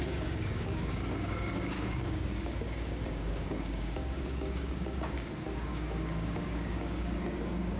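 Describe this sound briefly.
A vehicle engine idling, heard as a steady low hum whose pitch shifts slightly now and then.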